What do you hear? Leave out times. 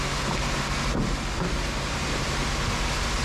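A steady hiss over the low hum of an idling engine.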